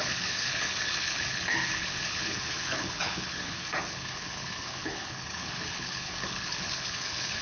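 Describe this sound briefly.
Chopped onion and garlic frying in oil in a pot, a steady sizzle.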